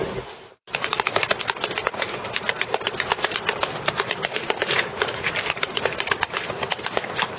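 Outdoor background noise that cuts out about half a second in, then a rapid, irregular run of sharp clicks or taps, several each second.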